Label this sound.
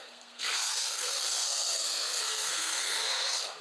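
hair dryer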